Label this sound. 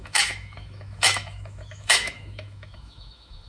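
squeeze bottle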